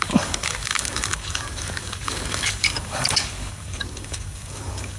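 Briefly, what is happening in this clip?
Dry bamboo leaves and twigs rustling and crackling as they are disturbed among thorny bamboo stems, in irregular scattered snaps.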